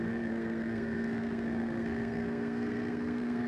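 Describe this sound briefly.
Sport motorcycle engine at high revs, accelerating hard with two upshifts early on, each a sudden drop in pitch before it climbs again.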